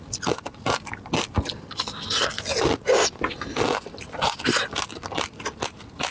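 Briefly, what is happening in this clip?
Crunching and chewing of frozen matcha ice slices topped with passion fruit seeds, picked up close by a clip-on microphone.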